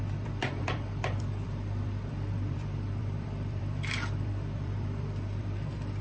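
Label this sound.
spatulas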